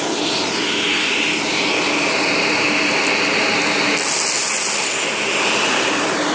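Shark vacuum cleaner running with its hose nozzle sucking fine dust off carpet: a loud, steady motor whine over rushing air. About halfway through, the tone shifts and the hiss of the airflow gets brighter.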